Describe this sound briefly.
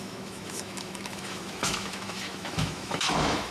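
Louvered closet door being opened and shut.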